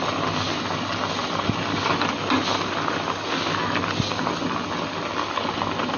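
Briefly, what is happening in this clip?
Noodle broth boiling hard in a thin gold aluminium Korean ramyeon pot on a gas burner, a steady bubbling. A few short light clinks of a metal spoon against the pot are heard as broth is spooned over the egg.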